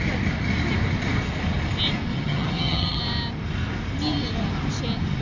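Outdoor town-square ambience: a steady low rumble of traffic under indistinct voices of passers-by. A few short high-pitched calls come through, the longest about halfway through.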